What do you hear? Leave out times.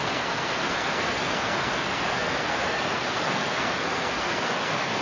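Steady heavy rain falling on leafy garden vegetation, an even hiss that does not let up.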